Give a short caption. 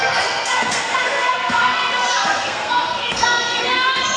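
Basketball bouncing on a hardwood court during live play, with players calling and shouting over it. The sound carries the boomy reverberation of a large sports hall.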